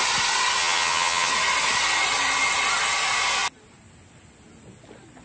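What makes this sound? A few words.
blower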